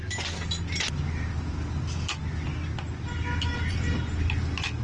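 Metal clinks and taps from tools and parts being handled during hand reassembly of a diesel fuel injection pump: a few sharp strikes, about a second apart at first and then more spread out, over a steady low hum.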